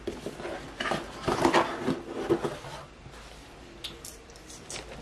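A cardboard gift box being opened and its paper lining handled: a flurry of rustling and scraping between about a half and two and a half seconds in, then a few quieter rustles and ticks.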